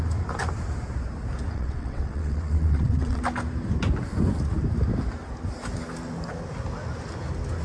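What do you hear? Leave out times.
Footsteps and rustling of plastic tarp underfoot as someone walks slowly, with a few sharp clicks.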